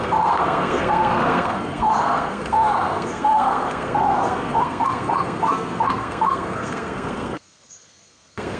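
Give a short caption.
White-breasted waterhen calling.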